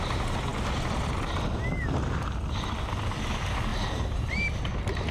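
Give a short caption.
Downhill mountain bike ridden fast over a dirt and loose-gravel track: tyres rumbling on the surface and the bike rattling, with wind buffeting the microphone.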